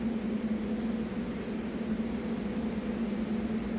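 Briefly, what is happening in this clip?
Stationary SEPTA Regional Rail electric railcar humming steadily while it stands at the platform: a constant low drone with a fainter higher tone above it.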